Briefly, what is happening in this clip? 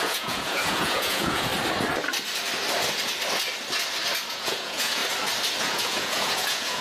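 Domestic pigs at feeding time.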